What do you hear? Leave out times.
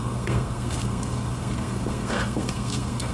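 Light, scattered clicks and taps of small steel staking punches being handled in their wooden staking-set box.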